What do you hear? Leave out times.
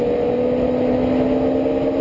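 Race car engine heard onboard, running hard at high revs, its pitch slowly climbing on the straights with a couple of sudden steps.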